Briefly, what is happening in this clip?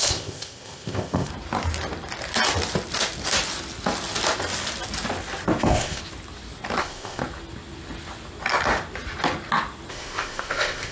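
Plastic wrap and packaging crinkling and tearing as a sealed trading-card box is cut open with a knife and its card packs are pulled out and handled, in irregular short bursts with pauses between.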